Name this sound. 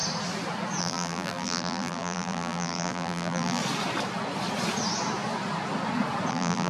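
bird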